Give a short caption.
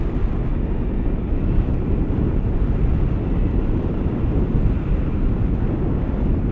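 Airflow of a tandem paraglider in flight buffeting the action camera's microphone: steady, loud wind noise, a deep rumble that barely lets up.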